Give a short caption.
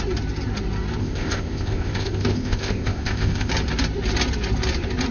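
John Deere tractor with a front-end loader driving along a rough dirt track, heard from inside the cab: the engine runs steadily under many small rattles and knocks.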